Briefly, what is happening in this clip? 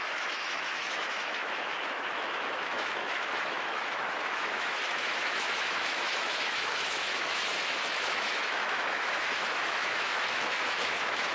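Wind rushing over the microphone of a camera riding along on a moving scooter.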